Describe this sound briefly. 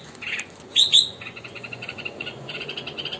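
Birds chirping.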